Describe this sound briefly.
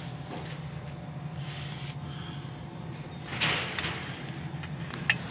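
Oil drain pan being moved and set down on a concrete shop floor: a few short knocks and scrapes.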